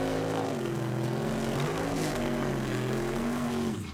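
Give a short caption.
Fox-body Ford Mustang drag car doing a burnout.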